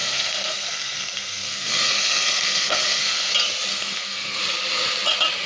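Onions and spices frying in oil in an aluminium pressure cooker, a steady sizzle that swells and eases, with several sharp clicks and knocks as handfuls of soaked black chickpeas are dropped into the pan.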